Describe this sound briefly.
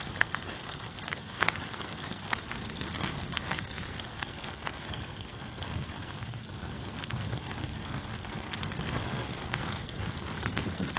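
Bicycle tyres rolling fast downhill over a gravel forest track: a continuous crunching crackle of grit under the wheels, with a few sharper ticks and knocks.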